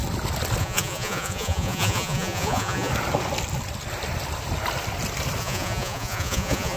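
Wind buffeting the microphone outdoors: a steady low rumble with a few faint clicks.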